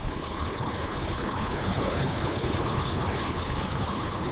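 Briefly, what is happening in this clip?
2005 Toyota Highlander's V6 engine idling steadily.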